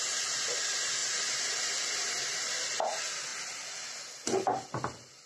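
Rice sizzling in hot oil and fried vegetables in an aluminium pressure cooker as it is tipped in. The sizzling fades from about two and a half seconds in, and near the end a knock and a few metal clatters come as the emptied pan is set down.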